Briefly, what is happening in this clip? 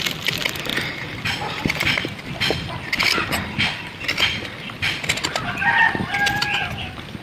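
A machete blade scraping and knocking against a thin stick as it is whittled: a run of short irregular clicks and taps.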